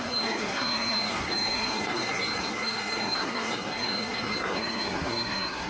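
Several robot vacuums running at the same time, the nearest a Shark IQ robot vacuum: a steady whirring hum with a thin, high, constant whine over it.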